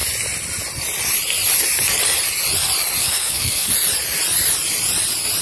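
Aerosol spray paint can spraying onto umbrella canopy fabric in a steady hiss.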